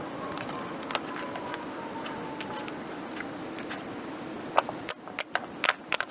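Light clicks and taps of a mirror plexiglass panel and wooden frame pieces being handled and set together on a workbench, a few scattered at first, then a quicker run of sharp clicks in the last two seconds.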